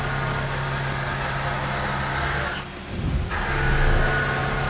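Titanium being rough-milled by a 3/4-inch Kennametal HARVI III carbide end mill at about 2,000 rpm, cutting 3 inches deep: a steady low machining hum over the hiss of flood coolant. The hum breaks off briefly about three seconds in, then resumes.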